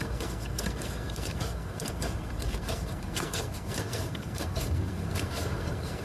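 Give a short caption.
Repeated irregular clicks and clacks of the hand primer plunger on a Duramax LB7 fuel filter head being pumped over and over, priming the system to fill the new filter with diesel and build pressure, over a low steady rumble.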